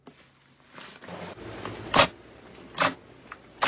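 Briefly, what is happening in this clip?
Hands working slime. First a soft blue slime is pressed and torn with faint small clicks.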